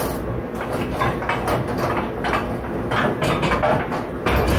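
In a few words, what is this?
breathing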